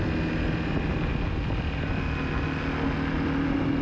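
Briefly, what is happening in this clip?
Quad bike (ATV) engine running under throttle across sand dunes, its pitch falling and rising as the rider lets off and opens up again.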